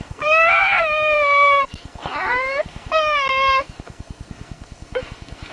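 An eight-month-old baby girl vocalizing in high-pitched, drawn-out squeals: four of them, a short one, a long held one lasting over a second, one that rises in pitch, and another held one.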